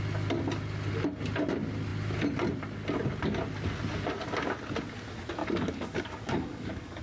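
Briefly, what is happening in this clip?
Caterpillar D6D bulldozer's diesel engine running and rising in pitch as it takes load.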